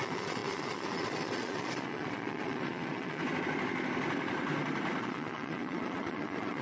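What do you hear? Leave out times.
Small single-cylinder stationary diesel engine running steadily, turning the belt drive of a hydraulic leaf-spring pressing machine.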